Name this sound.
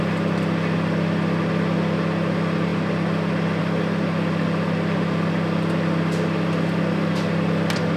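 microwave oven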